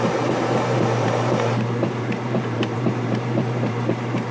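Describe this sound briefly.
Vintage KitchenAid direct-drive top-load washer in its wash cycle: the motor hums steadily while the finned agitator strokes back and forth through the sudsy load with a regular, rhythmic swish.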